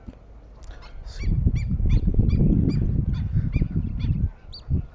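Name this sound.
waterfowl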